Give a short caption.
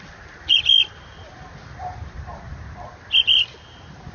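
A falconer's whistle.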